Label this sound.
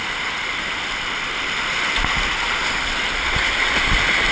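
river rapid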